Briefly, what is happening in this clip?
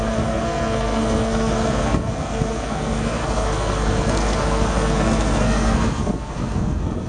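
Kubota V3307 3.3 L four-cylinder turbo diesel of a Bobcat T630 skid steer running steadily with a constant hum.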